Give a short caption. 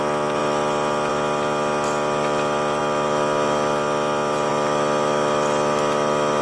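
Air compressor motor running with a steady, loud drone.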